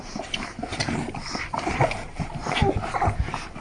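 Young Rhodesian Ridgeback puppies nursing in a pile: faint scattered whimpers and squeaks with many small clicking sounds.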